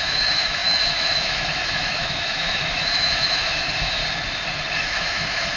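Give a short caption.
Steady rush of wind over the camera in paraglider flight, with a thin, slightly wavering high whistle.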